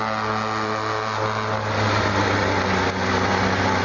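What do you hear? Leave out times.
Diesel semi truck engine running hard at high, steady revs, with a thin high whistle over the engine note.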